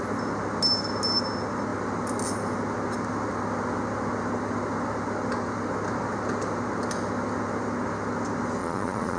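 Light metallic clinks of an aluminum jack plate being handled against a jon boat's transom, with one sharper clink about half a second in that rings briefly and a few fainter taps later, over a steady background rush.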